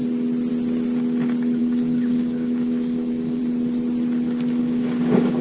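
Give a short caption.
A steady low motor hum from the boat, under a constant high drone of insects.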